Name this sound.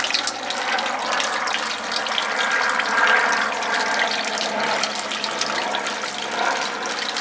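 pond water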